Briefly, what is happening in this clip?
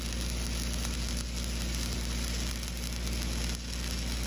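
Stick (shielded metal arc) welding: the arc crackles and sizzles steadily as the rod burns. Under it runs a steady low hum from the engine-driven Lincoln welding machine.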